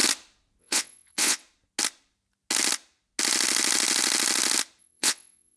canon camera various clicks
various versions of taking photos on a modern canon camera, i think it was the DXMKII or sth?
canon, click, photography